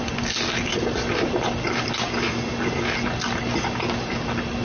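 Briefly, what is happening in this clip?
A bite into a crispy hard-shell taco.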